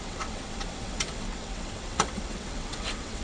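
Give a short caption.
Scattered light clicks of a meter probe tip tapping against the metal pins of a power distribution board.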